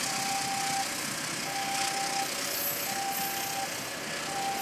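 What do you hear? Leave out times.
Passenger train carriages running past on the rails.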